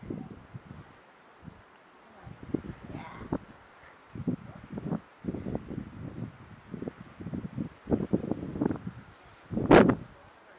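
Gusty wind buffeting the microphone, coming and going in irregular low rumbles. Near the end there is one short, loud, hissing burst, the loudest sound here.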